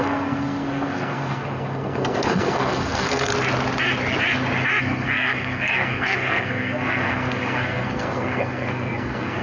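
A duck quacking about eight times in a quick series, loudest in the middle and trailing off, over a steady low hum.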